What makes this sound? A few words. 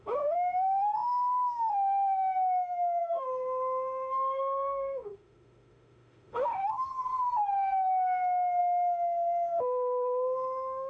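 dog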